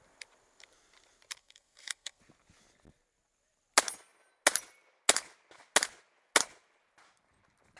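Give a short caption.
Gunshots on a shooting stage.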